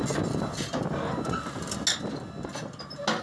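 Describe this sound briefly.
Komatsu crawler excavator's diesel engine running under load as the machine climbs steel loading ramps onto a lowbed trailer, with repeated clanks and knocks from the steel tracks on the ramps. The engine noise swells and eases several times as the machine moves.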